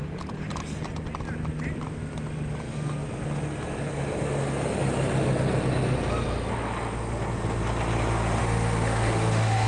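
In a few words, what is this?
horse hooves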